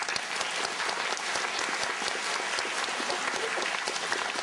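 A hall full of schoolchildren applauding: many hands clapping in a dense, steady patter.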